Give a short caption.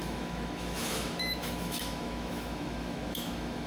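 Decorator-style rocker wall switch being flipped off and on by hand.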